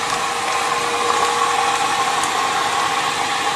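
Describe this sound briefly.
Logik L612WM13 washing machine on an eco wash, its drum motor running with a steady whine as the drum turns.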